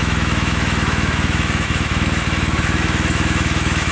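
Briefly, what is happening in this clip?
BMW R1200GSA LC liquid-cooled boxer-twin engine idling steadily in neutral, warm, with a ticking noise that gets more obvious the hotter the engine gets; the shop is checking the valve clearance as the cause.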